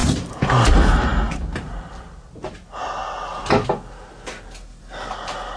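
Knocks and thumps on a wooden door. The loudest is a heavy thump about half a second in, and two sharper knocks follow about three and a half seconds in.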